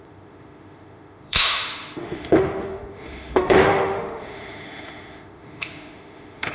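Sharp metallic clicks and clacks of a TT-33 pistol being handled for field-stripping: about five separate strokes, the first and loudest about one and a half seconds in, each with a short ring.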